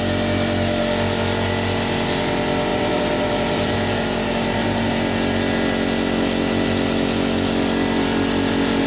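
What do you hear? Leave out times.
Saw-sharpening grinder running, its wheel grinding the teeth of a large circular saw blade, over the steady drone of a generator engine.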